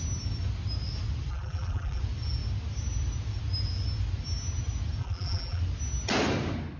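A .44 Magnum revolver fires a single shot about six seconds in, the loudest sound here, ringing out briefly in an indoor firing range. Before the shot there is only a steady low rumble.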